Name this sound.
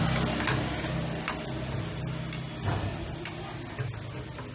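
generator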